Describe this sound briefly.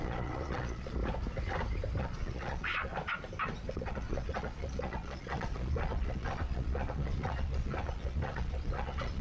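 Horse-drawn carriage on the move: the horses' hooves clopping on the road over a steady low rumble of the rolling carriage.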